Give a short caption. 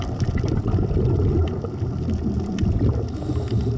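Scuba diver breathing through a regulator underwater.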